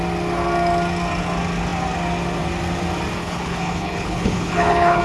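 Church bell tuned to f' tolling: its deep hum rings on steadily, and a fresh clapper strike about four and a half seconds in brings back the brighter overtones, over a low rumble.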